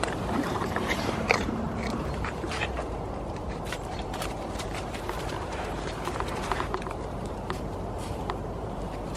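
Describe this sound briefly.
Footsteps crunching on frozen ground strewn with frosty dead leaves: irregular sharp crackles and clicks throughout.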